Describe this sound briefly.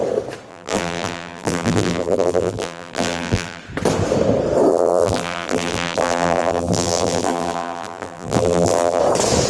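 Skateboard being ridden over wooden ramps and concrete: wheels rolling.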